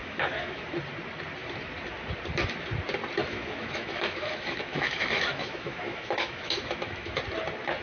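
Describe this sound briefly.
Cardboard and plastic packaging of a wireless-earbud box being handled: irregular clicks, taps and light rustles as the box is opened and its plastic tray is handled.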